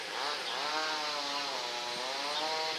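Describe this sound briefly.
A small engine revving up and down again and again, over a steady low hum.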